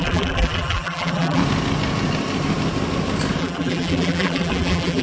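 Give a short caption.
A 2000 Ford Explorer's engine idling steadily with the AC on, the freshly replaced compressor running while the system is recharged.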